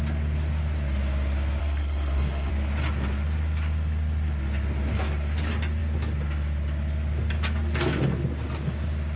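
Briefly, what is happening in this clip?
Diesel engine of a 1990 Yanmar B50 mini excavator running steadily as it digs wet mud and debris, with several clanks and scrapes of the bucket.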